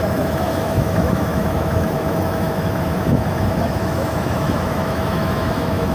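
Distant Boeing 737 jet engines on final approach: a steady rumble with a faint steady whine, and one short knock about three seconds in.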